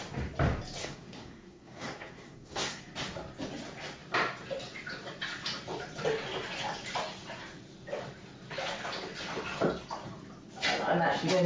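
Tap water running and splashing in a sink as food packaging is swirled and rinsed out, with scattered knocks and clatters.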